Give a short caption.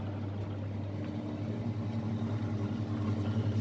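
Electric sugarcane juicer running: its motor gives a steady hum while the ridged steel rollers crush a stalk of sugarcane, with scattered cracks and snaps from the cane.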